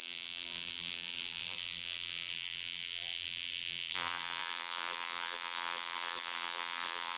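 Hyundai G4FC 1.6-litre four-cylinder engine cranked on its starter with the spark plugs out for a compression test, a steady loud whirring hiss that starts suddenly about halfway through, with faint rapid pulses from the cylinders as the gauge on cylinder one builds pressure.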